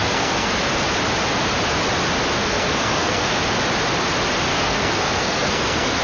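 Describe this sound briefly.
Loud, steady static hiss filling the whole sound track with no change, drowning out any speech: the signal of a broken audio feed rather than any sound in the room.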